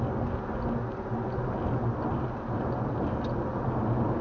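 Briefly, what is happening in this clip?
Steady road and engine noise inside a car cruising at highway speed, a low drone of tyres and engine, with a couple of brief faint clicks.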